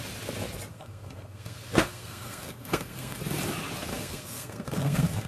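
Handling noise of a large cardboard box being turned around: soft scraping and rustling, with a sharp knock about one and a half seconds in and a smaller one about a second later.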